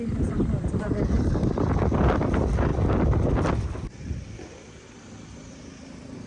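Wind buffeting the camera's microphone: a loud, gusty low rumble that cuts off suddenly about two-thirds of the way through, leaving a quiet street background.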